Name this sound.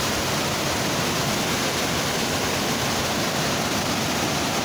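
waterfall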